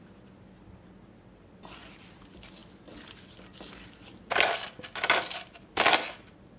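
Raw chicken pieces being turned over by a gloved hand in a glass bowl, faintly, then a pepper grinder twisted over the bowl in three loud grinds a little under a second apart.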